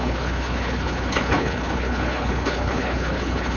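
Arc welding on steel angle iron cuts off right at the start, leaving a steady machine hum. A few light metal clinks follow as the freshly welded frame is handled.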